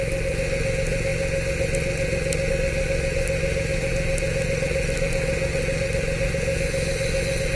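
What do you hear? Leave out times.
Underwater scooter (diver propulsion vehicle) motor running steadily, a constant hum with a steady whine.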